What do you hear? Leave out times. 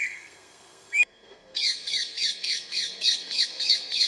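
Three different birds calling in turn.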